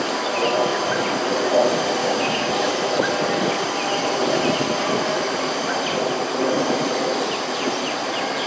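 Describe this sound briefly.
Steady outdoor ambience by a canal: an even, high insect drone over a low, continuous hum, with a few faint short chirps.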